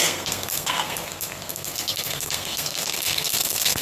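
Cumin, mustard and fennel seeds sizzling and crackling in a little hot oil, with many sharp pops as they splutter. The sizzle flares up at the start, and a sharper knock comes near the end.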